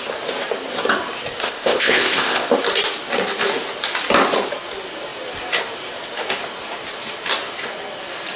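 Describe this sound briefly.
Cardboard box bumped and pushed about on a tiled floor by a dog's nose: irregular knocks, scrapes and rustles.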